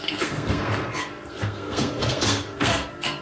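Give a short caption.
Water sounds at a kitchen counter, with several short, light knocks of kitchenware along the way.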